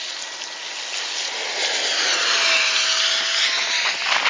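Seawater washing over shoreline rocks: a rushing hiss that swells about two seconds in and eases again, with a few clicks near the end.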